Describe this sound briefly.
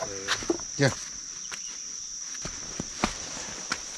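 Steady high-pitched drone of crickets with scattered footsteps of sandals on rock and dirt.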